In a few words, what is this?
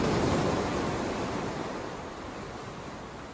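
waves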